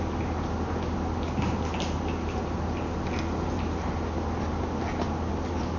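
Fountain pen nib scratching faintly across diary paper in short strokes, with a few light ticks and one sharper click about three seconds in.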